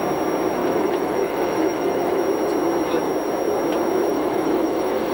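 Electric mountain railway train running, heard from inside the carriage: a steady rolling rumble with a low drone and no distinct wheel clicks.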